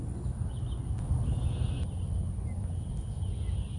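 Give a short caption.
Outdoor ambience with a steady low rumble underneath, several short bird-like chirping phrases, and a steady high insect hum.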